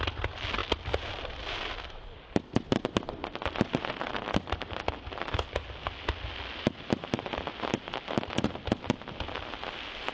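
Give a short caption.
Aerial fireworks display: a dense, continuous crackle like heavy rain, punctuated by many sharp bangs of bursting shells and low booms.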